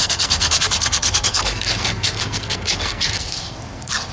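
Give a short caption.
Sandpaper rubbing a 3D-printed plastic handle in rapid back-and-forth strokes, sanding off the white residue left where acetone glue dried.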